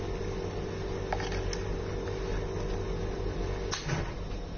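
A few light clicks and knocks from a plastic ZKTeco F18 access-control terminal being handled, over a steady low hum and a steady higher tone. The higher tone stops at the loudest click, about four seconds in.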